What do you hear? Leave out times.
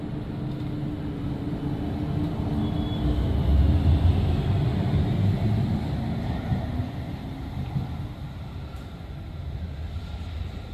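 Vehicle running.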